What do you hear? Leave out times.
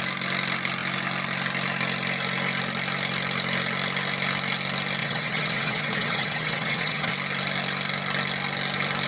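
Freshly rebuilt air-cooled Volkswagen flat-four race engine on its first run.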